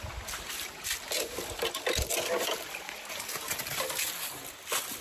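Scattered knocks, snaps and rustling while walking along a bushy path, with sharp knocks about one and a half and two and a quarter seconds in and another near the end. Faint voices are in the background.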